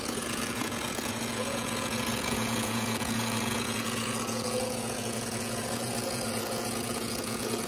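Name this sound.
tractor engine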